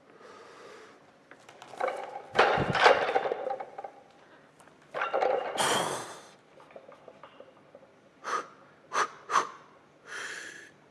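Weightlifting clean of a 136 kg barbell: a loud clatter and thud of bar and bumper plates about two and a half seconds in as it is pulled and caught on the shoulders. Then heavy forceful breaths and short sharp sniffs as the lifter holds the bar racked, readying the jerk.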